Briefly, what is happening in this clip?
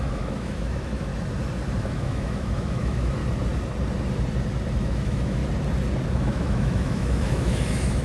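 Car cabin noise while driving on a wet road in rain.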